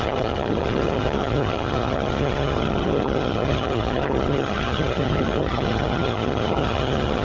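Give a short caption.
Steady din of ship machinery running, with wind on the microphone and scattered small metallic clanks.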